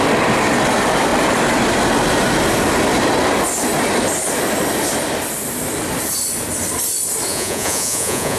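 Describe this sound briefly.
Freight train passing close by.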